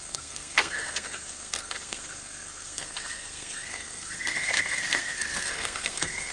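Rainforest canopy sounds: a short whistled animal call repeated over and over, with sharp snaps and crackles among the branches. The loudest snap comes about a second in.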